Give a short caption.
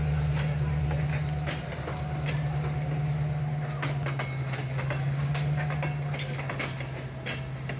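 Railway tank cars rolling past, hauled by an EMD GP38 diesel locomotive: a steady low engine drone under sharp, irregular clicks of wheels over rail joints.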